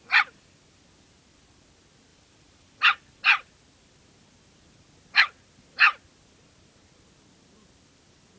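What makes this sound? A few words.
dog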